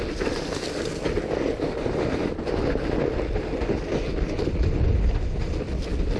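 A fat bike's 4.5-inch tires rolling over packed snow: a steady crunching rumble with many small ticks, and a low buffeting of wind on the microphone.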